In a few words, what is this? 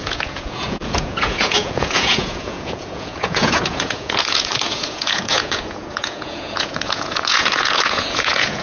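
plastic packaging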